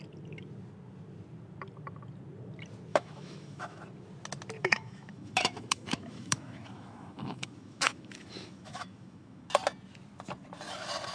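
Fuel poured from a bottle into a small brass alcohol-stove burner, then a run of sharp clicks and light metal clinks as the burner is lit and a metal windscreen and pot set over it, with a short hissing rush about eleven seconds in. A low steady hum underlies it.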